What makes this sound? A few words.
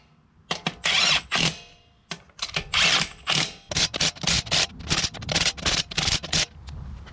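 impact wrench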